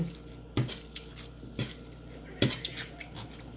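Cutlery clinking against ceramic plates: several separate sharp clicks, the loudest near two and a half seconds in.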